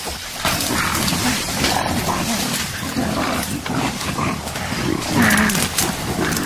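Mountain gorillas vocalizing in a series of short, low calls with scattered clicks, and one louder call about five and a half seconds in.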